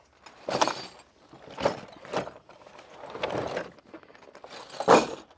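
A canvas tool roll being unbuckled and unrolled, the metal wrenches inside clinking and clattering in several short bursts, the loudest near the end.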